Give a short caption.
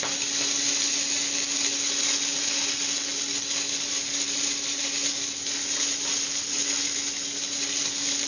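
Chicken pieces sizzling steadily as they fry in hot chicken fat in a stainless steel pan, with a steady low hum underneath.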